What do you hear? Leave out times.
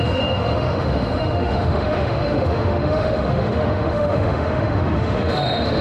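Indistinct voices echoing around a large gym, with basketballs bouncing on the hardwood floor and a few short high squeaks.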